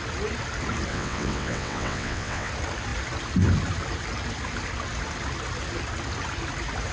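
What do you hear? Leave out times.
Steady outdoor hiss with faint low voices, and a few dull thuds as a heavy log is rocked and tipped end over end on the ground.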